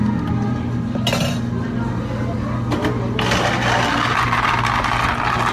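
A spoon stirring in a plastic cup, with a short rattle about a second in. Then, about three and a half seconds in, a dense clatter of ice cubes as ice is scooped from an ice machine's bin.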